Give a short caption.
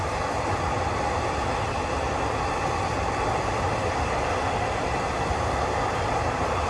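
Diesel-hauled passenger train running, heard from an open carriage window.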